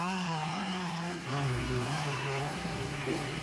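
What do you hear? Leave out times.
Several 50cc racing motorcycles' small two-stroke engines buzzing at high revs as they race, several at once, their pitch rising and falling again and again with the throttle and gear changes.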